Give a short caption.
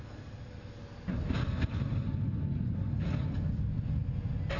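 Diesel engine of a scrap-yard material handler running steadily.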